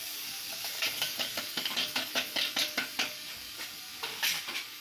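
Hot cooking oil sizzling with a steady hiss in an aluminium pan as chhole masala powder is added. A quick run of sharp clicks and pops comes about a second in, and another comes near the end.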